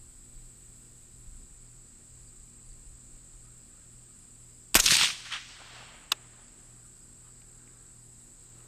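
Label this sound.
rifle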